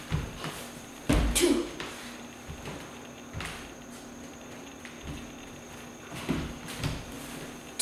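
Bare feet stepping and landing on a hardwood floor during martial-arts kick practice, with a loud thump about a second in and several softer thuds later.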